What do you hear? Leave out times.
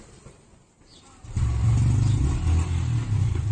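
Yamaha MT-15's single-cylinder engine catching on a push start.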